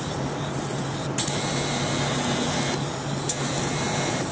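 TIG welding arc burning steadily as filler rod is fed in: a continuous hiss over a low hum, with a couple of brief high ticks.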